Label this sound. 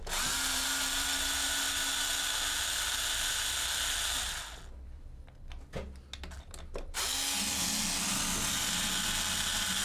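power tool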